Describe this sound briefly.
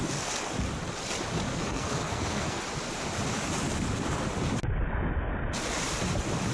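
Rushing whitewater splashing around a kayak as it runs a chute on a high, fast river, with wind buffeting the microphone.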